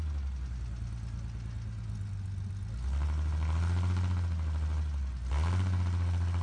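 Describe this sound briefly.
Rock crawler buggy's engine revving up and down in repeated bursts with short dips between, under load as it climbs over boulders.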